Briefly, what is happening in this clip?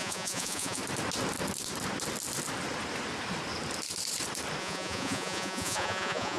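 Wood campfire burning with a steady hiss and sharp crackles.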